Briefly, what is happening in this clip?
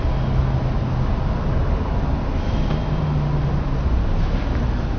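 City street traffic heard from a moving electric scooter, over a steady low rumble of wind and road vibration at a handlebar-mounted microphone.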